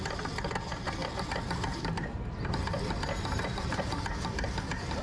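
Hand-cranked spiral potato cutter turning a raw potato on a skewer through its blade, a steady run of rapid clicking and scraping as the potato is sliced into a spiral, with a brief let-up about two seconds in.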